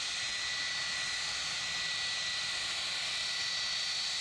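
Jet airliner engines running steadily: a broad rush of noise with two steady high-pitched whining tones over it.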